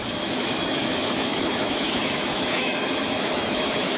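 Steady machinery noise of a running poultry processing line: the overhead shackle conveyor and processing machines giving an even, unbroken whir and hiss.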